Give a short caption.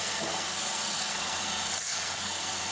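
Robot-held abrasive belt grinder running on stainless steel, grinding down weld seams.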